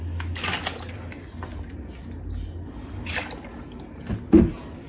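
Orange juice poured from a plastic bottle into a plastic measuring cup and over ice, in short splashing pours. One sharp knock near the end is the loudest sound.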